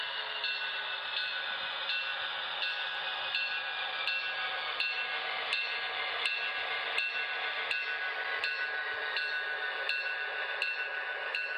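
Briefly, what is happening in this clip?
HO scale model diesel locomotive running along its track.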